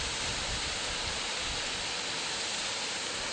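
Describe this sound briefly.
Steady rushing hiss of a waterfall running at a low, dry-season flow over rocks into a pool.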